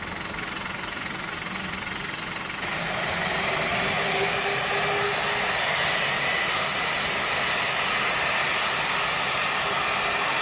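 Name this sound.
jet engine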